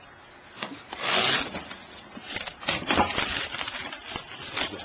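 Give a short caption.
Clear plastic shrink-wrap being torn and peeled off a sealed trading-card box: crinkling and crackling plastic with scattered clicks and taps as the box is handled.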